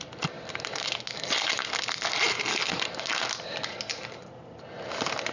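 Foil wrapper of a hockey card pack crinkling and tearing as it is pulled open, lasting about three seconds, then a second, shorter burst of crinkling near the end as the cards come out.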